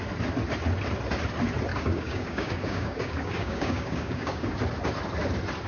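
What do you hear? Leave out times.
Wind rumbling on the microphone over water splashing and lapping around a pedal boat as it is pedalled, with irregular small splashes and knocks.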